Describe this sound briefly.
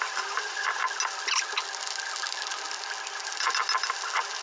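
Fried rice sizzling in a wok as a spatula stirs and scrapes through it, giving many quick clicks and scrapes over a steady hiss.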